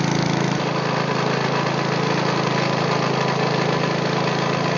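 Steady low hum of a running machine, unchanging in pitch and level.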